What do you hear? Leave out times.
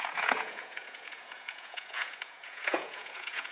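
Glowing lump charcoal crackling and popping in an open ceramic kamado grill, a quick irregular patter of small cracks with a few louder knocks.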